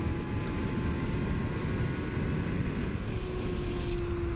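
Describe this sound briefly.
Heavy wind rush on the microphone over a Kawasaki ZX-10R's inline-four engine running at high revs at highway speed. The engine whine holds a steady high note that drifts slowly up and down as the throttle changes.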